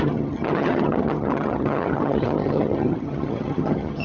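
Wind buffeting the microphone of a handheld phone camera in irregular gusts, a loud rumbling rush.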